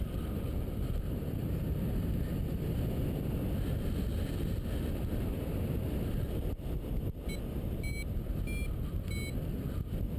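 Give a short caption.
Wind rushing steadily over the microphone of a paraglider in flight, with a flight variometer beeping in several short runs of high beeps whose pitch steps upward, the vario's signal that the glider is climbing in lift.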